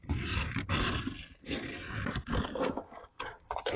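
Handling noise from a plastic toy car body gripped and turned in the hands: bursts of rubbing and scraping with a sharp click a little over two seconds in, then a few light clicks near the end.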